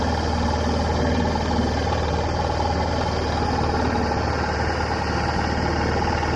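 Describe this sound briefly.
Dinghy outboard motor running steadily, a constant low hum with fainter higher tones over it.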